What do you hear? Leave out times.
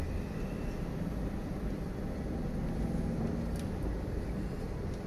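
Steady low rumble of a car's engine and tyres heard from inside the cabin while driving.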